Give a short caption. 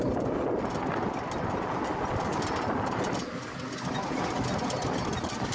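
Vehicle engine running with road noise, heard from on board while the vehicle is moving.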